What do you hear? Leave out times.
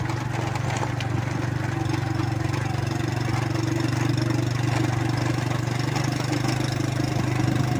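Motorcycle engine running at an even cruising speed while riding a rough dirt track, a low drone holding one pitch, with road noise over it.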